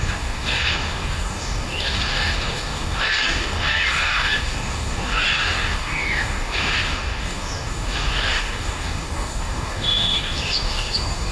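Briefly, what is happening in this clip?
Birds calling.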